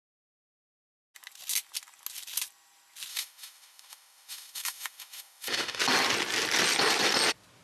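Workshop handling noises from brake caliper work: scattered short clicks and rustles, then about two seconds of dense rustling and scrunching near the end that cuts off suddenly.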